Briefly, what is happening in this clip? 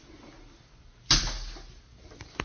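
Interior closet door being opened by hand.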